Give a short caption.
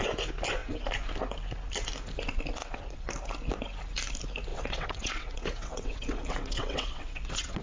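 Close-miked eating of braised turtle: chewing, biting and wet mouth sounds as meat is gnawed off small pieces of bone, with many small sharp clicks and smacks.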